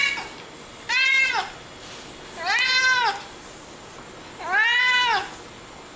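Domestic cat meowing: a short call right at the start, then three long meows about two seconds apart, each rising and then falling in pitch.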